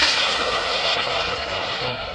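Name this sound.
model jet turbine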